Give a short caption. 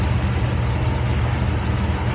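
Suzuki outboard motor on a towboat running at low speed while the boat manoeuvres in shallow water.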